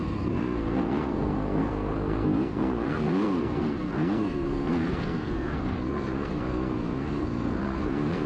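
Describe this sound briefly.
Dirt bike engine ridden hard on a woods race trail, its pitch climbing and dropping over and over as the rider works the throttle and gears.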